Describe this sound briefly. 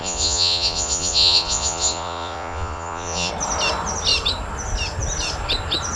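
Small songbirds chirping and twittering in quick repeated series throughout.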